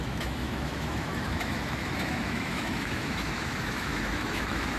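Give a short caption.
Steady rush of water from a fountain's spraying jets splashing into the basin, growing slightly louder over the stretch, with a low rumble beneath.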